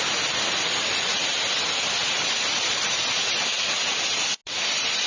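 A loud, steady hiss that cuts out abruptly for a moment about four and a half seconds in.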